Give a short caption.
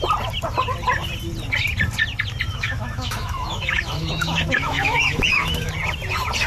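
A flock of chickens and chicks clucking and peeping as they forage, many short calls overlapping, with a few louder calls here and there.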